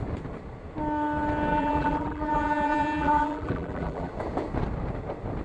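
Train horn sounding one steady blast of about two and a half seconds, with a brief dip midway. Under it and around it, the rumble and wheel clatter of the express coaches running at speed.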